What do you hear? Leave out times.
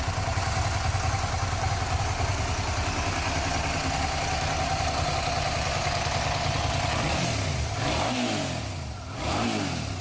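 Suzuki SV650's 645 cc V-twin engine idling steadily.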